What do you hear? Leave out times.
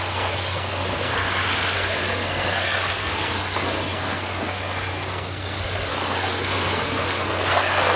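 Pressure-washer wand spraying a high-pressure jet against a truck's cab door and steel steps, a steady hiss of spray that swells and dips as the jet moves over the surfaces. Under it runs a steady low engine hum.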